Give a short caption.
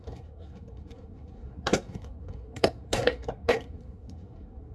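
Scissors cutting through a thin plastic soda bottle.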